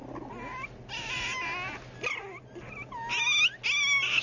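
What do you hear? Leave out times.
A litter of about ten American Eskimo puppies whining and squealing, many high, wavering cries overlapping in bouts, over a steady low hum.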